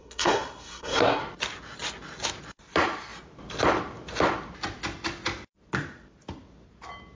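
Knife chopping vegetables on a cutting board: irregular sharp knife strikes, several a second, thinning out to a few faint ones near the end.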